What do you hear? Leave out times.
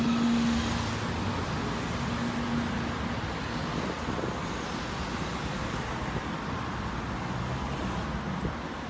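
Steady road traffic noise from a busy multi-lane road.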